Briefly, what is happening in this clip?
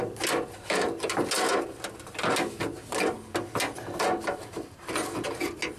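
Irregular metallic clicks, clacks and scraping from a door latch and its linkage rods being worked loose inside a Jeep Wrangler YJ half door, the rods snagging on the latch as it is wiggled.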